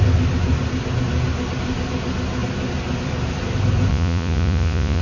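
Steady low rumble and hum with a faint even hiss, swelling slightly about four seconds in.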